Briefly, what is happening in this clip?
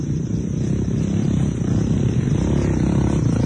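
Dirt bike engines running as riders come along a dirt trail one after another.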